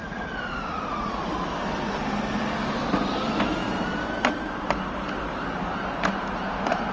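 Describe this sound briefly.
Emergency-vehicle siren wailing over steady street traffic noise: one long rise and fall.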